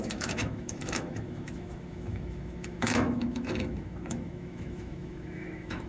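Pliers and a spring hose clamp clicking as the clamp is pinched and worked along vinyl tubing onto a plastic bleed tee. The clicks are small and scattered, with one louder clack about three seconds in, over a faint steady hum.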